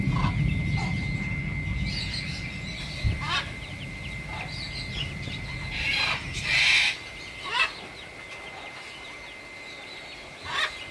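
Birds calling at intervals, short calls that rise and fall in pitch, loudest about six and a half seconds in and again near the end, over a low rumble that fades away about six and a half seconds in.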